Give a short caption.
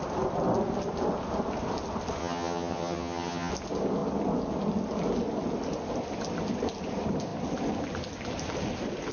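Heavy rain with thunder rumbling, a thunderstorm recording.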